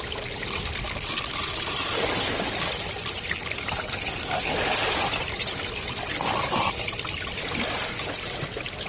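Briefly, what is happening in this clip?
Pumped water pouring and trickling down a small aluminium sluice box over its mats as gravel and sand are scooped into its head.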